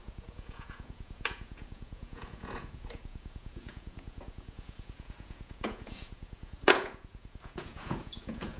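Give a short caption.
Hand tools working bolts under a car's hood.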